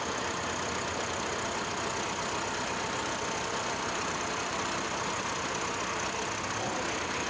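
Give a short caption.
Street traffic.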